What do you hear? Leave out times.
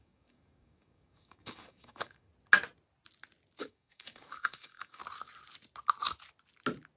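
Glossy slime squeezed, folded and stretched by hand: clusters of sticky clicks, crackles and pops.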